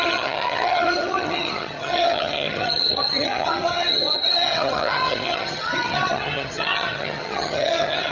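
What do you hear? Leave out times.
Coaches and spectators shouting and calling out during a wrestling bout in a gym, several voices overlapping.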